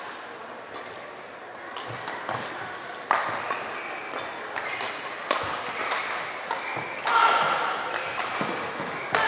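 Badminton rackets hitting the shuttlecock in a doubles rally, sharp cracks about every one to three seconds, echoing in a large hall. Spectators' voices rise near the end as the rally finishes.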